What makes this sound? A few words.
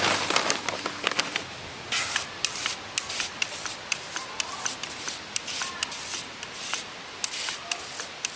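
postcrete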